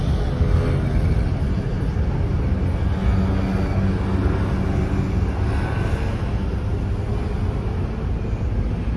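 Road traffic: cars driving past with a steady low engine and tyre rumble.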